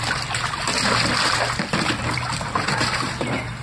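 A puppy splashing about in the water of a small plastic wading pool, a run of quick splashes and sloshes that is busiest and loudest between one and two seconds in.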